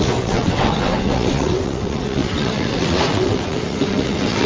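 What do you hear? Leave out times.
Intermodal freight train cars rolling past close by. The wheels clack over the rail joints.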